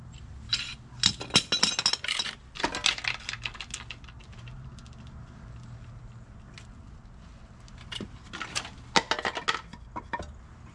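Metal clattering and knocking as a Ford 8.8 axle housing and hand tools are handled on steel jack stands, in two busy bursts with a pause between them, over a steady low hum.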